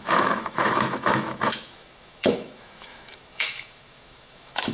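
Screwdriver backing a small steel screw out of a metal amplifier board, a rapid run of small scraping, grinding clicks for about the first two seconds, then a few separate light clicks as the screw and tool are set down.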